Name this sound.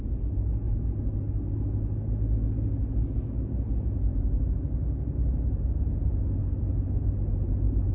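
car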